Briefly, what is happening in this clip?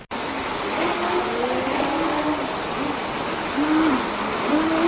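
Fountain water splashing and cascading in a steady rush, with a few short, low, rising-and-falling calls over it.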